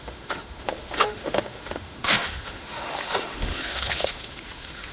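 Graip (garden fork) digging into wet wood chip and tossing it into an old bathtub: irregular scrapes, rustles and knocks of the tines and chips.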